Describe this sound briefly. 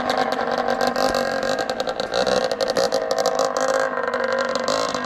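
Suzuki RG Gamma 125cc two-stroke single-cylinder engine on a homemade ride-on mower, running under way.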